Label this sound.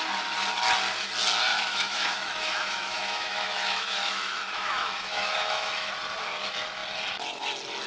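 powerboat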